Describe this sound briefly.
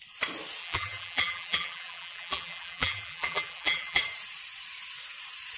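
Onion and green-chilli masala frying in a non-stick pan.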